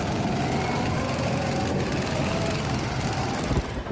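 Several small go-kart engines running steadily as karts circle the track, cutting off abruptly near the end.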